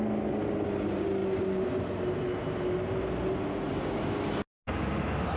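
Car engine, here the McLaren supercar's, running at low revs in slow street traffic: a steady low drone whose pitch lifts slightly and then eases. It cuts out abruptly about four and a half seconds in, and general street traffic noise follows.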